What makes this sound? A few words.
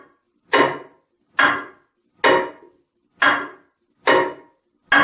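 clock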